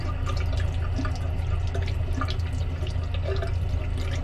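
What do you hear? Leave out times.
Tap water running from a single-lever mixer faucet into a washbasin and splashing over a hand, over a steady low hum.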